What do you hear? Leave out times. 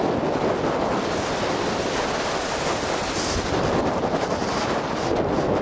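Steady rush of wind buffeting the microphone of a camera carried by a skier descending a groomed piste at speed, mixed with the hiss of skis carving on packed snow.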